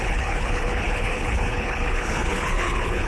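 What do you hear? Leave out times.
Street traffic: the engines and tyres of cars and taxis moving slowly along the road, a steady low rumble.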